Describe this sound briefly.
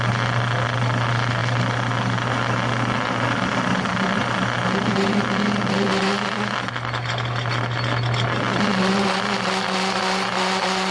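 Metal lathe running in back gear with a steady motor hum while the tool takes a facing cut across a large-diameter metal pulley blank, a dense rasp of cutting.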